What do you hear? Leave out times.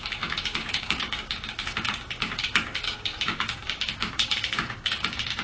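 Continuous typing on an LZ XE mechanical keyboard with lubed Cherry MX Red linear switches in a stainless steel plate.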